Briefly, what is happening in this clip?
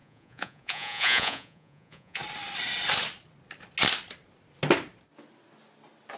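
Clicks and metallic clinks of tools and small parts being worked on a 24-volt alternator's brush holder and rectifier. Between them come several short, steady bursts of a tool driving the screws.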